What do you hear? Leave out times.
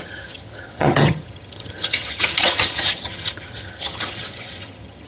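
Paper and cardstock being handled on a paper-crafting mat.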